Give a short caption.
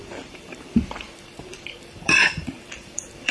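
Metal spoon scraping and clinking against a plate while scooping rice.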